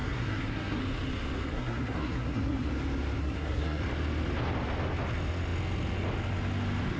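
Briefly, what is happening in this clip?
Motorcycle running at road speed with a steady low rumble.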